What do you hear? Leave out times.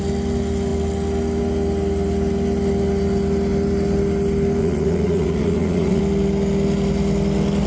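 Walker C19 zero-turn mower's engine running steadily at a constant pitch while mowing.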